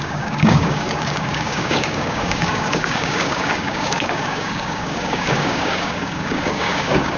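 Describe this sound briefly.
A boat engine idling with a steady low hum, and a few knocks over it.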